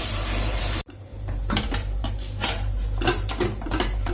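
A few light metallic clinks and taps, sharpest and loudest near the end, as a wire cooling rack is set down onto an aluminium ring-cake pan. A steady hiss fills the first second, before a cut.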